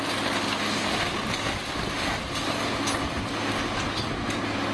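Caterpillar excavator's diesel engine running steadily as its grapple tears into the wooden, fiberglass-sheathed hull of a fishing boat, with scattered sharp cracks and knocks of breaking wood and debris.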